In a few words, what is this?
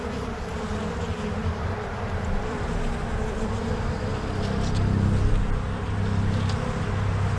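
honeybees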